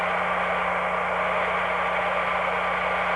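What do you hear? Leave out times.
Cockpit voice recorder background noise from a Boeing 747 flight deck: a steady hiss with a constant low hum.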